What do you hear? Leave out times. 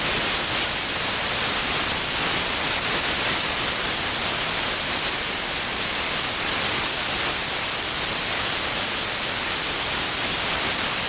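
Loud, steady static hiss like white noise, cutting in suddenly and drowning out everything else.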